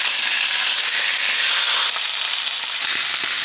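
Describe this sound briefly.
Lamb neck pieces sizzling as they sear in hot oil in a black steel pan, browning before being braised. A steady frying hiss that steps up and down in loudness a few times.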